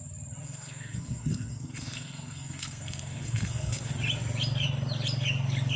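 Tabby mother cat purring steadily, the purr growing louder, with short bird chirps in the second half.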